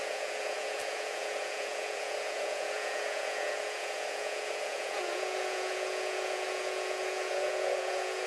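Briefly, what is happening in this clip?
Diesel-electric freight locomotives pulling slowly away, a steady mechanical whine with several tones that shift and glide in pitch now and then, muffled as heard from inside a vehicle.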